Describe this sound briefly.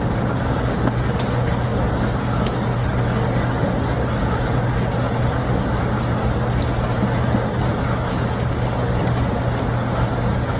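Motor-driven compost trommel running steadily: a constant low hum under a dense, even noise as compost tumbles through the rotating wire-mesh screen drum.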